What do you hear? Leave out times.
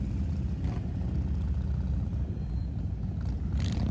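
Harley-Davidson Road King's V-twin engine running steadily under way, with wind rush and other motorcycles riding close ahead, plus a couple of brief sharp noises.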